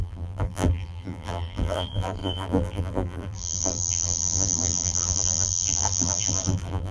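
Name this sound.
insect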